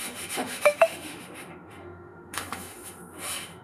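A metal spatula scraping and tapping on a black iron tawa as a chakuli pitha is worked loose from the pan. There are two sharp clinks about half a second in, and more scrapes near the end.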